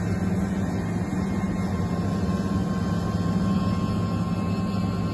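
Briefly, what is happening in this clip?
A John Deere S680 combine harvester working close by: a steady drone of its engine and threshing machinery, with a low hum and a faint steady whine, heard from inside a vehicle cab.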